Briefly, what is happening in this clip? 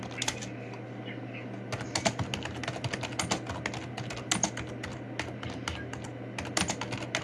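Typing on a computer keyboard, heard through a video call.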